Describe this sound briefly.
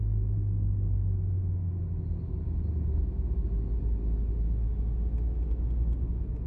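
Car cabin noise while driving: low road and tyre rumble with a steady engine drone.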